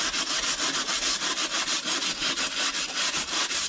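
A metal mesh scouring pad scrubbed hard back and forth on a blackened metal pan, a steady rasping at about four strokes a second, scouring off the burnt-on black residue.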